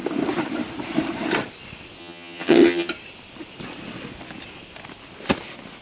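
Rustling and rummaging in a fabric backpack, then a sharp knock about two seconds in as a cooking pot is set down on the tarp, and a lighter knock near the end as another item is put down.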